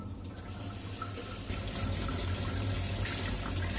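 Kitchen tap running onto moringa (drumstick) leaves in a stainless steel mesh colander, with a hand tossing the leaves to wash them. A steady splashing that grows a little louder over the first two seconds.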